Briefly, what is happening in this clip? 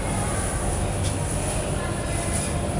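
Steady low rumbling background noise with a constant faint high whine, and a few faint scrapes from a duster wiping chalk off a blackboard.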